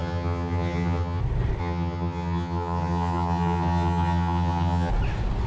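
Wind rushing over a bike-mounted camera's microphone and tyre rumble on tarmac while riding a road bike, with a faint whir that swells and fades about halfway through.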